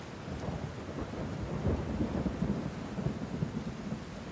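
A rolling rumble of thunder over steady rain, swelling to its loudest about two seconds in and then easing off.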